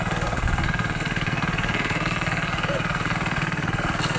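A small engine running steadily at idle, a fast, even chugging that holds the same pitch and level throughout.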